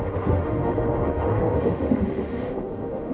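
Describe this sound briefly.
Underwater scuba sound heard through a GoPro housing: muffled rumbling and gurgling of regulator breathing and exhaled bubbles.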